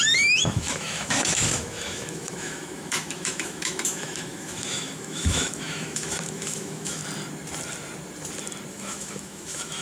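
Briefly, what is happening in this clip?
Handling noise and scattered clicks and knocks from a camera being carried around a room.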